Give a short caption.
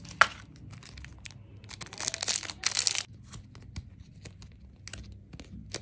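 Plastic candy packaging handled and opened: a few sharp plastic clicks.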